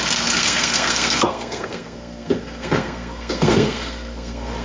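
Beaten egg sizzling in a rectangular rolled-omelette pan, a steady hiss that cuts off suddenly about a second in. After that, a few light knocks over a quiet room.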